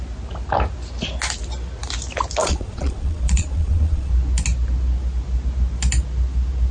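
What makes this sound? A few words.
clicks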